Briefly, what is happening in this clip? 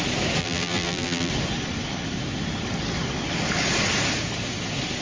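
Small ocean waves washing onto the shore.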